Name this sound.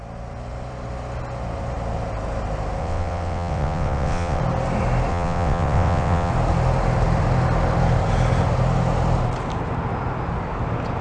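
motorcycle engine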